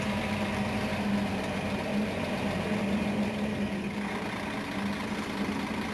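Mercedes-Benz Citaro facelift city bus engine idling steadily while the bus stands at a stop, a steady low hum.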